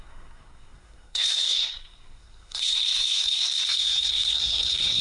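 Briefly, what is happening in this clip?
An electric bell ringing with a fast metallic rattle.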